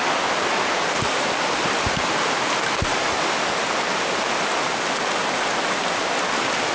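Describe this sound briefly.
Steady tropical rain hissing down through forest.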